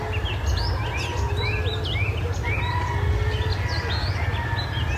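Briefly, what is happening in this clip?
Many small birds chirping over one another.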